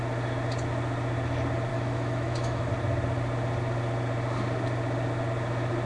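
Steady low hum of a computer picked up by the webcam's microphone, with a few faint clicks of a mouse as the software settings are changed.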